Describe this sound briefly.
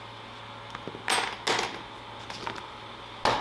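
Four sharp plastic-and-hard-object clacks against a workbench cutting mat, the last the loudest. They fit a pen being set down and a clear plastic organiser box of metal pieces being put down and its lid snapped open.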